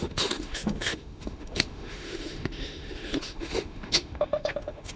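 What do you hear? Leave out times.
Close-up eating of a braised rabbit head: meat being torn apart and chewed, with wet mouth sounds and many small irregular crunches and clicks.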